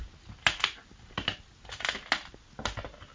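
Large dog crunching into a frozen raw chicken carcass: a run of sharp, uneven cracks of teeth on frozen bone and meat, about two a second.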